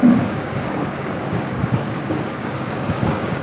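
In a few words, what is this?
engine parts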